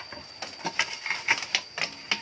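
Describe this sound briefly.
Knives shaving and splitting bamboo strips: irregular clicks, cracks and short scrapes of blade on wood.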